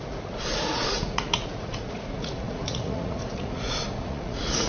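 Close-up eating sounds: chewing, with fingers mixing rice and fish curry on a steel plate. Soft smeary squishes and a few small clicks come and go.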